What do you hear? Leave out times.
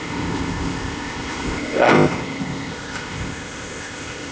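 Wheeled material handler's diesel engine running steadily while the boom and grapple are worked hydraulically, with a faint steady high tone over the engine.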